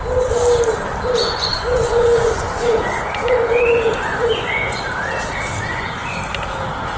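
A dove cooing, a run of short and longer low coos alternating through the first half, while small birds chirp higher up with rising and falling notes.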